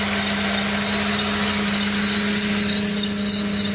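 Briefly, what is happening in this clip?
Mercedes-Benz M271 supercharged four-cylinder engine idling steadily with an even hum, running shortly after its first start on a newly fitted timing chain kit.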